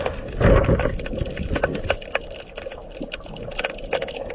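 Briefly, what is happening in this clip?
Underwater crackling and clicking picked up by a GoPro in its waterproof housing.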